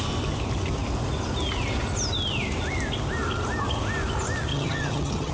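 A small bird singing: a few quick downward-sliding whistles, then a run of about five short arched notes, over a steady low background rumble.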